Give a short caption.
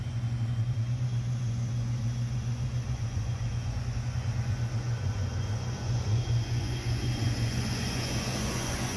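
HŽPP series 7121 diesel multiple unit passing close by, its diesel engine running with a steady low drone and its wheels squealing on the rails.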